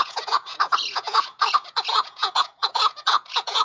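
Chukar partridge calling: a fast, loud run of repeated chuck notes, several a second, in its rallying chukar call.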